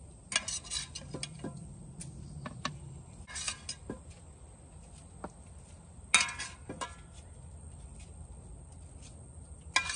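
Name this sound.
cookware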